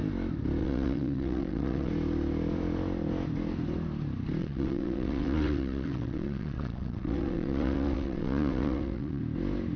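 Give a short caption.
Hero Xpulse dirt bike's single-cylinder four-stroke engine running under load, revs rising and falling with the throttle, with stones clattering and crunching under the tyres on loose gravel.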